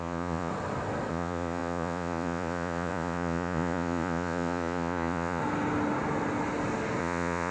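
Express passenger train running along the track, a steady rumble of wheels on rails heard from on board.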